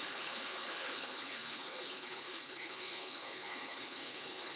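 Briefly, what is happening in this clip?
An angle-grinder-type disc cutter running steadily as it mills a spiral flute along a turned beech spindle, the disc cutting wood with an even, high, hissing noise and a steady motor hum beneath it.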